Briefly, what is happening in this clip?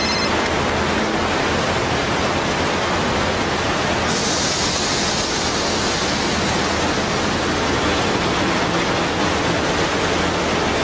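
High-pressure car-wash wand spraying with a steady hiss. A mobile phone rings over it.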